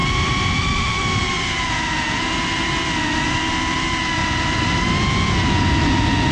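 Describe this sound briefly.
FPV quadcopter's electric motors and propellers whining close to the onboard GoPro, a steady pitch that sags and lifts slightly with the throttle.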